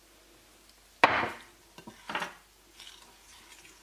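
Metal spoon stirring flour and water in a glass mixing bowl: one sharp scrape of the spoon against the glass about a second in, then a small click and a softer scrape.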